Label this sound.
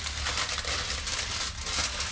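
aluminium foil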